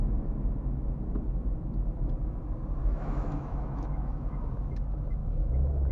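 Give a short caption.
Car running along the road heard from inside the cabin: a steady low engine and tyre drone that shifts a few times.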